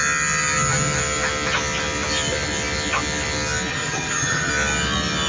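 Electric dog grooming clippers running with a faint, steady buzz as they trim the fur on a dog's ear.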